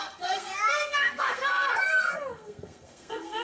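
Young children's high-pitched voices talking and calling out, loudest in the first two seconds and quieter near the end.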